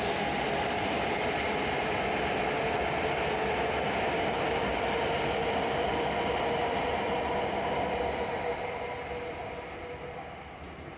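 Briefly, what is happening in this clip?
W7 series Shinkansen train pulling out and accelerating past, its traction motors whining in two tones that climb steadily in pitch over the rumble of the wheels.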